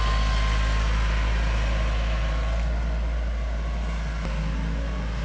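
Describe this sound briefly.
Compact tracked excavator's diesel engine running as it digs and dumps soil.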